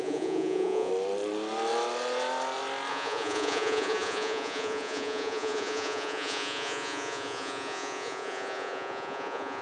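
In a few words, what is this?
race car engine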